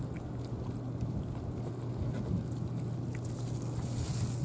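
A cat chewing dry kibble, faint scattered crunches, over a steady low hum.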